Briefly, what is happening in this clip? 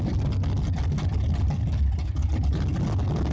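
Built 454 big-block V8 with a 1080 Dominator carburettor running loudly and fairly steadily.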